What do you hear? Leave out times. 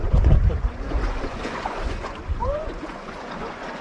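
Sea water lapping against a concrete platform and rocks, with wind buffeting the microphone in low gusts.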